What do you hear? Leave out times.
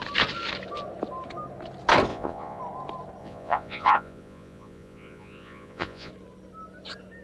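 A run of sharp knocks and thumps against a car body and window, with short faint squeaks between them.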